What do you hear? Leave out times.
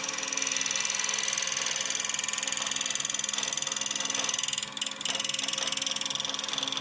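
Wood lathe running with a small bowl spinning, a gouge cutting the wood in a steady hiss over the lathe motor's hum.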